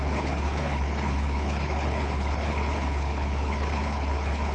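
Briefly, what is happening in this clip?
Machinery of a core-filled snack processing line running: a loud, continuous mechanical din from the extruder and conveyors.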